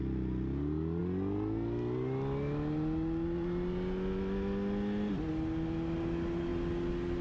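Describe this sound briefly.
Suzuki Hayabusa inline-four engine under way, heard from the rider's seat over a steady rush of wind and road noise.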